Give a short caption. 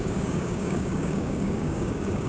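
Steady road traffic noise heard from a vehicle moving among motorcycles on a town street: a constant engine hum under a rushing noise.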